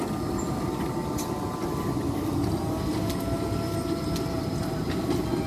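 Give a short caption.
Electric city tram running: a steady rumble of wheels on rails with a faint motor whine that drifts slowly up and down in pitch.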